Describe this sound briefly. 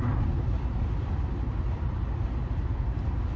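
Steady low rumble of a car driving at freeway speed, tyre and engine noise heard from inside the cabin.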